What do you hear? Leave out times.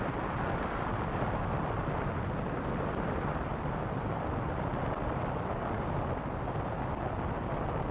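Steady drone of a light single-engine high-wing plane's engine and rushing air, heard throughout a low final approach and touchdown on the runway.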